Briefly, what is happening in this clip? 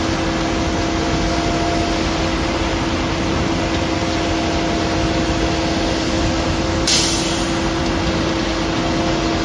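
Concrete mixer truck running.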